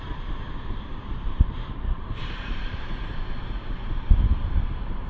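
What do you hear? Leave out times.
Delmar Loop streetcar running along its rails, heard from on board: a steady rumble with a faint steady whine and a few sharp clicks.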